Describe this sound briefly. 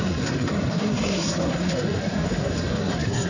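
Steady low engine and road noise from a vehicle being driven.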